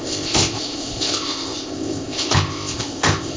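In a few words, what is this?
makhana popping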